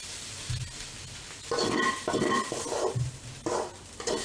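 A spatula scraping and knocking against a wok as fried noodles are pushed out onto a plate. It comes in several short bursts, the busiest about two seconds in and again near four seconds.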